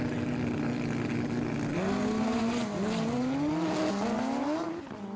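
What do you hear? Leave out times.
Two sport motorcycles' engines held at a steady rev on a drag strip start line.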